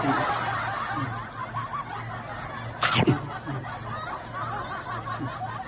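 Laughter, as of several people snickering and chuckling, starting abruptly, with one sharp falling sound about two and a half seconds in.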